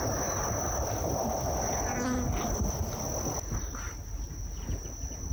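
Insects trilling in grassland: one steady, high, unbroken note. A soft rushing noise drops away about two-thirds of the way through, and a brief faint sound comes near the middle.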